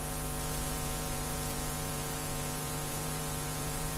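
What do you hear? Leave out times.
Steady electrical hum with a layer of hiss, unchanging throughout: the soundtrack's own background noise, with no mechanical events.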